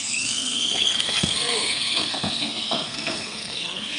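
Several radio-controlled semi trucks' motors whining at once, the pitch of each rising and falling as the trucks speed up and slow down through the corner, with a few short knocks.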